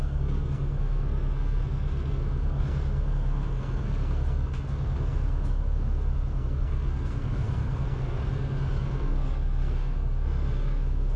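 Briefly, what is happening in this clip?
Bus engine and road noise heard from inside the moving bus, a steady low drone.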